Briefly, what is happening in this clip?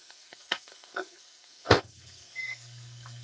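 Microwave oven being loaded and started: a few light knocks.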